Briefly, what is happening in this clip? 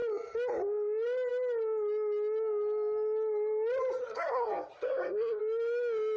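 Grey wolf howling: long howls held on a steady note, one after another with only brief breaths between.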